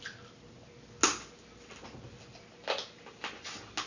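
A person eating close to the microphone: one sharp smack about a second in, then a run of smaller clicks and smacks from chewing.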